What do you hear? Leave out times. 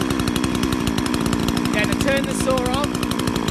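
45cc two-stroke petrol chainsaw catching on a pull of the starter cord and running at a fast idle.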